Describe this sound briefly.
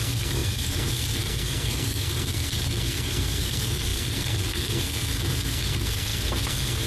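Bacon and sausage slices sizzling steadily in a nonstick frying pan on a gas range, over a constant low rumble.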